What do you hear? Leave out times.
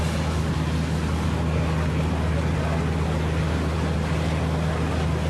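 Fire engines' diesel engines running steadily to drive their pumps feeding the hose lines, a constant low drone under a broad hiss.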